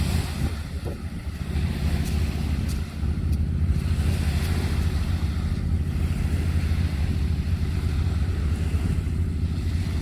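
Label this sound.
wind and surf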